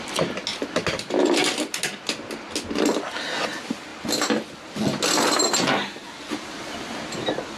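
Scattered knocks, clicks and clatter of tools and small parts being handled on a garage floor, with rustling between them and a longer, louder rustling scrape past the middle.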